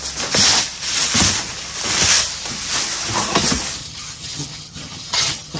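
Tissue paper and plastic packaging rustling and crinkling in a series of short bursts as items are pulled out of a cardboard box by hand.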